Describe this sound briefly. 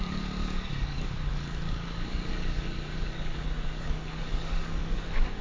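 Wind rumble on an action camera during a bicycle ride.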